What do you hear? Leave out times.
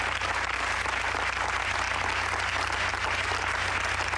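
Steady applause from a small crowd, clapping for gymnasts who have just been named to the Olympic team.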